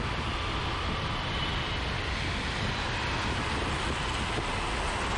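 Motorcycle being ridden along a road: a steady rush of wind and road noise on the rider's microphone, with the motorcycle engine running underneath.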